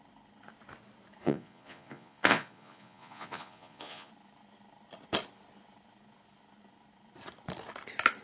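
Plastic DVD slim case being handled, opened and snapped shut: scattered sharp plastic clicks, with a quick run of clicks and rattles in the last few seconds.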